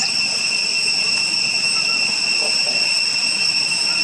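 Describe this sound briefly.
Steady high-pitched drone of forest insects, a continuous ringing tone that does not change.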